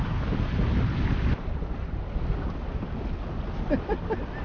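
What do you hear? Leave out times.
Wind buffeting the microphone over the rush of water along the hulls of a Hobie Getaway catamaran sailing fast in a gust.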